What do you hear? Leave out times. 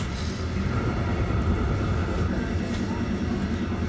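Steady low rumble of a moving train heard from inside the carriage, with a couple of faint clicks from the running gear.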